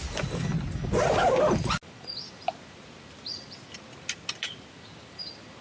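Male wild boar grunting and scraping in loose dirt for about two seconds, loudest just before it breaks off suddenly. Then near-quiet forest follows, with a few faint clicks and brief bird chirps.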